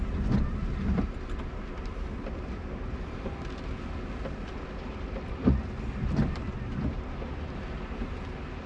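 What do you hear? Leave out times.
Cabin noise of a Jaguar I-PACE electric SUV on a rain-wet road: a steady rumble of tyres on the wet pavement with a faint whine falling in pitch as the car slows.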